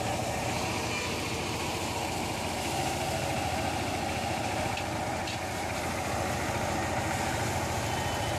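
Engine-driven paddy thresher running steadily while rice sheaves are fed into its threshing drum: a constant engine-and-drum drone.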